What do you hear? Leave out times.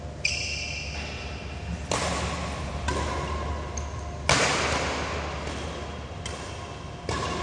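Badminton rackets striking a shuttlecock back and forth in a rally.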